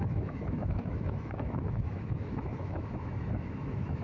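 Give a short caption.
Passenger train running at speed, heard from inside at an open window: a steady rumble of the carriage on the rails with scattered small clicks, and wind buffeting the microphone.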